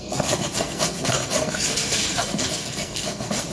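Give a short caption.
A zucchini being grated by hand over a glass bowl: a run of irregular rasping strokes with small clicks of metal on glass.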